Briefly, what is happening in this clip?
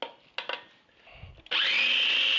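A few short clicks.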